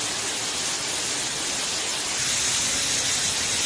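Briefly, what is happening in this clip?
Steady rushing of a waterfall spilling over rocks into a pool.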